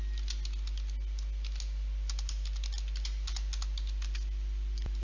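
Computer keyboard being typed on: quick, irregular key clicks over a steady low electrical hum.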